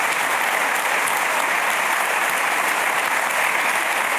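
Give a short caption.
Audience applauding steadily and at length.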